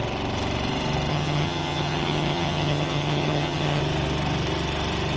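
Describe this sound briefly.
Small outboard motor driving a dinghy under way.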